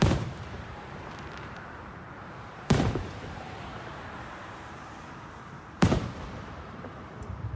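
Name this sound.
fireworks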